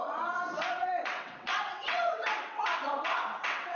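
Hand clapping in a steady rhythm, a little over two claps a second, under a voice in long held notes.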